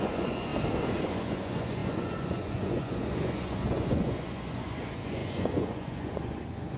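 Honda scooter riding along a wet road: a steady rush of wind on the rider's microphone with the road noise and small engine underneath.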